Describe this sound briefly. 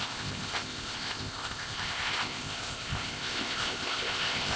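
Skis hissing and scraping over groomed snow.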